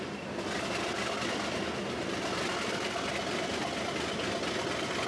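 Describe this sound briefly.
Class 37 diesel locomotive's English Electric V12 engine working hard to pull away. The engine note builds in several steps with short dips between them, and a whistle rises steadily in pitch throughout as the turbochargers spool up.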